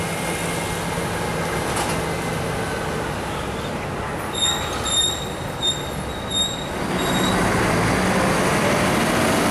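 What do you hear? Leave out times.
Mercedes-Benz O405 city bus with a Volgren body pulling away. Its six-cylinder diesel engine runs steadily.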